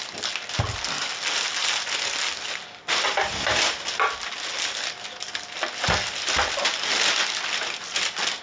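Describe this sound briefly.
Clear plastic wrapping crinkling and rustling as it is pulled off and handled, with a few sharp knocks in between.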